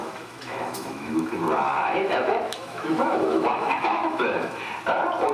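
Voices speaking in bursts of a second or so throughout, with no clear words.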